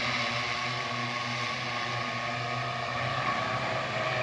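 Eight-rotor crop-spraying drone flying, its rotors giving a steady, even hum.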